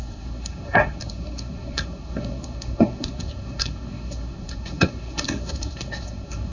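Light clicks and taps of a pastry brush against a small egg-wash bowl and loaf pan as egg wash is brushed onto bread dough. Three clicks stand out, about two seconds apart, over faint room tone.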